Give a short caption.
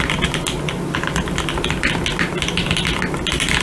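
Continuous typing on a mechanical keyboard with a clacky sound profile: a dense stream of sharp key clicks.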